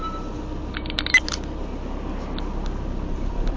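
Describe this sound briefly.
Steady low rumble of a car driving on a road, picked up by a dashboard camera inside the cabin.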